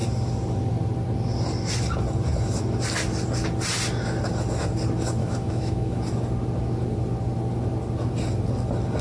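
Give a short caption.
Hand-sewing the toe seam of a Red Wing moc-toe leather boot: scattered scratchy pulls of thread and needle drawn through the leather, with a light knock a couple of times, over a steady low hum.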